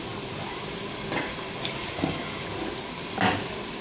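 Tomato-and-yogurt masala sizzling and bubbling in an aluminium pressure-cooker pot, the yogurt letting off its water as the tomatoes soften. A few short knocks over it, the sharpest about three seconds in.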